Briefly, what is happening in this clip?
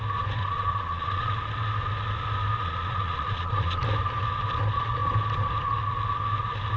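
Steady rush of airflow over a camera rigged in a paraglider's lines in flight, with a constant whistling tone that wavers slightly in pitch.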